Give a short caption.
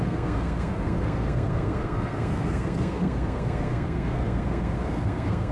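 Electric commuter train running along the track: a steady low rumble of wheels on rails with an even hiss over it.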